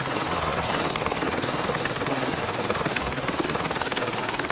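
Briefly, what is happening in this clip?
Turbine helicopter running on the ground with its rotor turning: a steady low beat with a steady high turbine whine.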